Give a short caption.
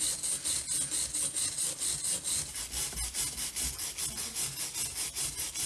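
A small steel wire brush scrubbing rust off a heavy iron hammer head in fast, even back-and-forth strokes.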